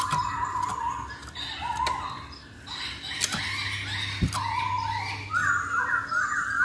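Black-throated laughingthrush (poksay Hongkong) singing in its cage: a string of loud, warbled and whistled phrases, with a run of quickly repeated notes in the second half. A few sharp knocks come about three and a half and four and a half seconds in.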